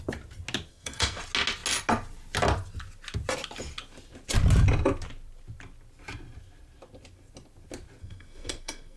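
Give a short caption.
Things being handled on a desk close to the microphone: a string of small clicks, taps and rustles.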